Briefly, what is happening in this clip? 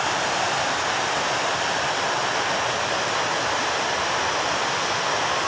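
Steady rush of river water running over rapids and rock ledges.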